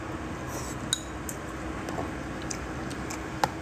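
Chopsticks clicking against a ceramic bowl: several light, scattered clinks over a steady background hum.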